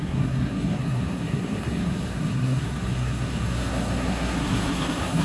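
A 2010 Hyundai i30's 2.0-litre petrol four-cylinder engine idling steadily on an engine test.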